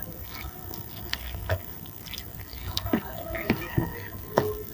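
Wooden spoon and fork tossing saucy instant noodles on a plate: faint wet squishes and a scattering of soft clicks where the wooden utensils touch the plate, a few more of them in the second half.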